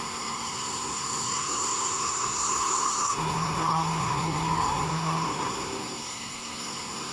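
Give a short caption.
CNC milling machine spindle running while a half-inch slot drill cuts, interpolating a hole out to tapping size in a cast aluminium part under mist coolant. The steady machine whine carries a high whistle for much of the time and shifts in pitch several times as the cut changes.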